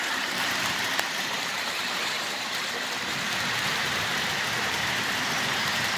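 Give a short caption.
HO-scale Stewart Hobbies diesel locomotives running along the model layout's track: a steady whirring hiss with faint scattered clicks.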